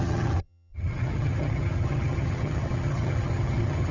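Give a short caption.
Heavy machinery engine running steadily with a low, even hum.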